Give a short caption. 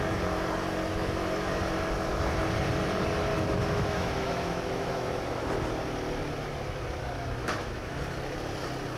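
Motorcycle engine running under way.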